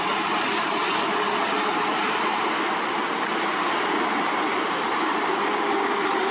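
Loaded multi-axle dump truck driving past on a dirt haul road: a steady rumble of diesel engine and tyres on gravel, with a thin steady whine joining near the end.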